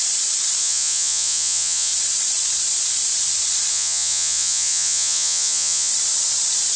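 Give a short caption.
Water spraying into a plastic tub of water: a steady, even hiss that does not change.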